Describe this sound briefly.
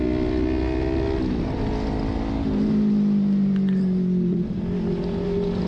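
Kawasaki Ninja 250 FI parallel-twin engine through an Austin Racing aftermarket exhaust, pulling up through the gears.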